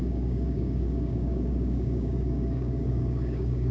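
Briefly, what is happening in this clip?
Twin turboprop engines and propellers of a de Havilland Dash 8-100 airliner, a loud steady drone with a deep hum and a fainter higher tone running over it, unchanging throughout.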